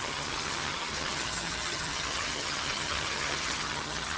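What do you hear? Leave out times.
Small mountain brook trout stream running over rocks, a steady rushing.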